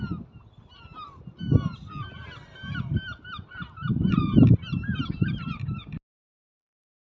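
A flock of geese honking, many short calls overlapping, over low buffeting rumbles. The sound cuts off to silence about six seconds in.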